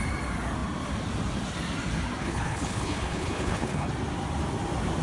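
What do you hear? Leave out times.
Mine-train roller coaster running along its track with riders aboard: a loud, steady rumble.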